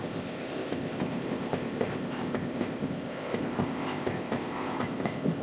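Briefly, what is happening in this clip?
Seibu 6000 series electric train pulling away.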